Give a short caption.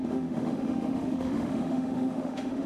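Turbocharged Mazda 13B two-rotor rotary engine in a Datsun drag car running at a steady held speed.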